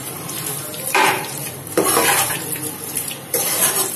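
Metal spatula stirring and tossing saucy chicken pieces in a wok, scraping across the pan with a few sharp knocks against it, the loudest about a second in.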